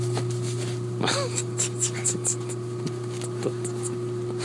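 Snow crunching under bare feet and a body as a girl steps into deep snow and sits down in it: a handful of short, crisp crunches, over a steady low hum.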